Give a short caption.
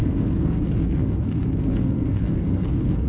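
Airbus A330 in flight, heard inside the cabin: a steady, loud low roar of engines and airflow.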